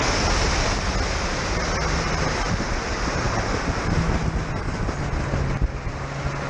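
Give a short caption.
On-board sound of a Spec Racer Ford Gen3's four-cylinder engine under hard acceleration. Its revs climb in long pulls, broken by gear changes, over a steady rush of wind noise.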